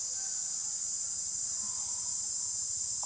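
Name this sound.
insects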